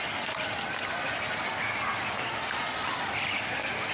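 Insects buzzing steadily at a high pitch, with a few faint bird chirps and a sharp click about half a second in.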